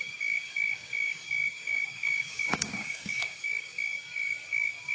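Insect chirping in an even pulse, a high thin tone repeating about two and a half times a second. A single dull knock sounds about two and a half seconds in, with a lighter click just after.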